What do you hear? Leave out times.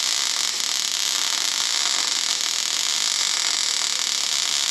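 Wire-feed welder arc crackling and sizzling as a broken weld on a thin sheet-metal tractor step is rewelded, in four runs.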